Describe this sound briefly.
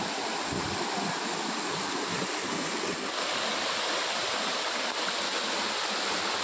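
Small rocky waterfall and stream.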